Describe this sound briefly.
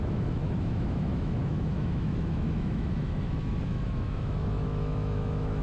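Heavy wind rush on the motorcycle-mounted camera at highway speed, over the running note of a Honda NT1100's parallel-twin engine.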